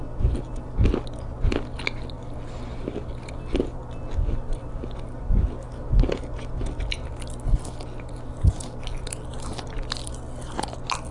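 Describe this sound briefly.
Black slate cube being bitten and chewed right at a lavalier microphone: irregular dry crackles and snaps.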